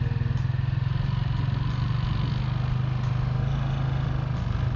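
Small engine running steadily with a rapid, even pulse.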